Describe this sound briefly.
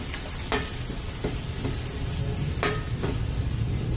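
Oil sizzling steadily in an aluminium wok as boiled pork belly (liempo) is deep-fried crisp.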